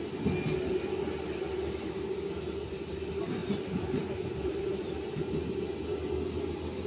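A tram rolling past on its rails with a steady low rumble.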